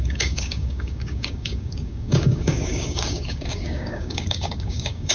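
Washi tape being torn and pressed down by hand onto paper on a cutting mat: faint, scattered crinkles and small ticks.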